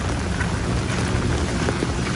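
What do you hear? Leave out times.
Rain falling steadily, with many separate drops tapping close by.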